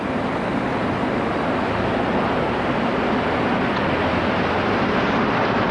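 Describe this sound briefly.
A DB V 100-family diesel-hydraulic locomotive hauling passenger coaches runs into the station, giving a steady engine and running noise that slowly grows louder as it comes closer.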